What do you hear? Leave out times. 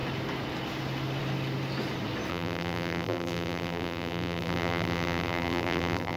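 Steady machinery noise from an automatic high-frequency panel press line for glued wood panels, with a low hum that comes and goes.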